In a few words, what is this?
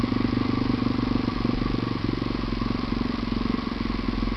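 dirt bike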